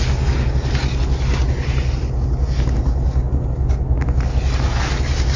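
A steady low rumble, with faint crackling rustles of eggplant leaves and stems as a hand moves through the plant.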